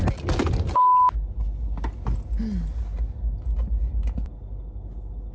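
A short held cry from a woman, then a loud steady one-tone beep about half a second in, lasting under half a second, the kind used to bleep out a word. After it, the low steady rumble of a car's interior while driving.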